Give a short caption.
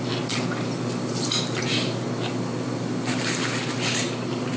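Eating mouth noises.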